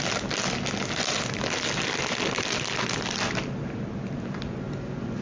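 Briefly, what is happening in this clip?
Plastic marshmallow bag crinkling as a hand rummages in it.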